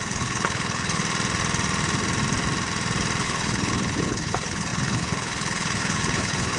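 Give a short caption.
Pulse jet engine of a control-line speed model running steadily on the ground at full power, a loud continuous buzzing drone, with a few brief dips in level.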